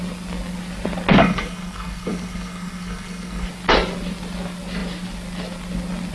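Two short knocks about two and a half seconds apart, the second sharper, over a steady low hum.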